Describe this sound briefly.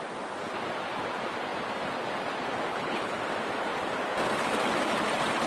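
Swollen river rushing past the bank.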